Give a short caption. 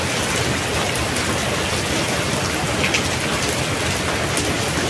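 Steady rain falling: an even hiss with a few single drops ticking out here and there.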